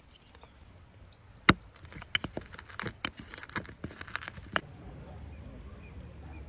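Wooden pestle pounding whole peppercorns and seeds in a carved wooden mortar: a quick run of about a dozen sharp knocks and crunches over some three seconds, the first the loudest.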